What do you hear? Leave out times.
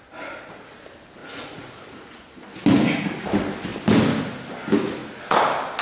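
Grapplers rolling on a padded mat.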